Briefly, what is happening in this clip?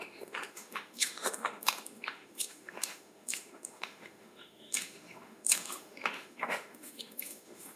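Close-miked eating sounds of a person eating rice and fish curry by hand: wet chewing and lip smacking as a quick, irregular run of clicks, with a few louder smacks along the way.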